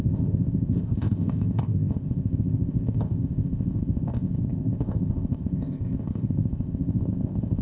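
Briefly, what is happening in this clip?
A steady engine drone, likely a motor running nearby, with scattered clicks and rustles from handling gear.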